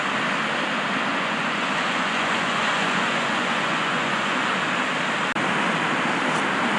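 Surf breaking and washing onto the beach, a steady rushing noise, with a momentary break about five and a half seconds in.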